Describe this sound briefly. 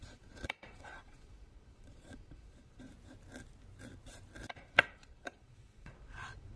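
Chef's knife cutting sheep tail fat into small cubes.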